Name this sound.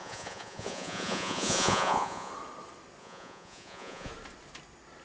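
scroll saw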